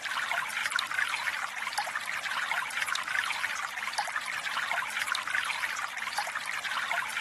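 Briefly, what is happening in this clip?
Calm flowing water, a steady, even trickle of running water that does not change in level.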